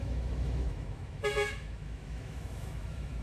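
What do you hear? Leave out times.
FAW JH6 truck's diesel engine running steadily under way, heard as a deep drone inside the cab.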